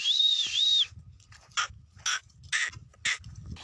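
A herder's loud, piercing whistle in two quick swells, given to drive a herd of buffalo. It is followed by four short, sharp calls about half a second apart.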